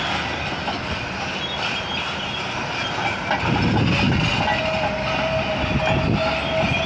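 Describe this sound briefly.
Caterpillar D10N crawler dozer's V12 diesel running under load as it moves on its steel tracks, with clanking track noise.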